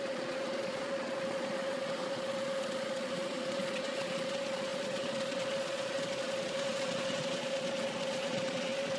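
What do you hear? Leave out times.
Model freight train running along the layout track: a steady whirring rattle of wheels on rail and motor, with a constant high hum underneath.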